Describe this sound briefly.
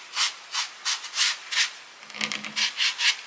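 Foam sponge brush scrubbing a coffee stain mixture into stuffed fabric candy corn, the grunge-staining stage.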